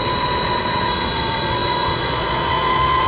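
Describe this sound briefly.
See-through model turbojet engine spinning up on its starter before light-off.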